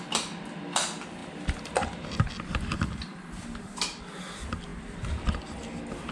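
Handling noise: a string of light, irregular clicks and knocks, about a dozen, with some rustling, over a low steady hum.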